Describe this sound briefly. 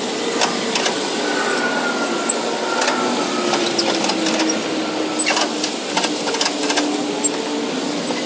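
A motor running, its pitch slowly rising and falling, with many sharp clicks and clanks scattered through it.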